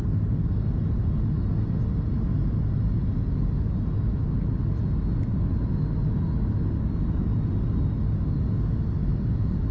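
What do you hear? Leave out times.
Steady low rumble of cabin noise inside a Boeing 737 MAX 8 airliner in flight: its CFM LEAP-1B engines and the airflow over the fuselage, heard from a seat over the wing. A faint higher hum drifts in and out.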